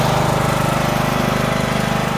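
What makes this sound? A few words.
lawn mower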